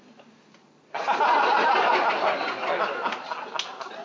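Audience bursts into laughter about a second in, loud at first and then dying down.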